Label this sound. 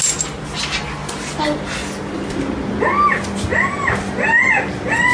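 whimpering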